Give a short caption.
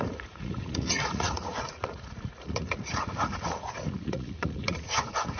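Ladle stirring chicken karahi in the pan, scraping against the karahi in irregular strokes as black pepper is mixed through.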